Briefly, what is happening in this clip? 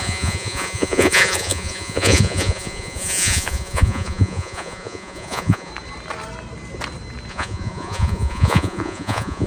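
Water sloshing in a plastic bucket carried at a walk, with irregular footsteps on gravel and a few light knocks.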